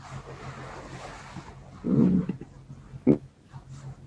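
A video-call line breaking up: faint hiss, a soft muffled murmur about halfway through and one short clipped blip near the end, where the connection is dropping out.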